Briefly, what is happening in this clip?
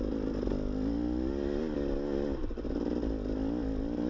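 Dirt bike engine running at low trail speed, its pitch rising and falling as the throttle opens and closes, with scattered knocks and clatter over the rough trail.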